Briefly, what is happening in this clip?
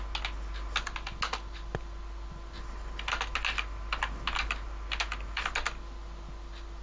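Computer keyboard typing: irregular keystrokes in short runs with brief pauses between them.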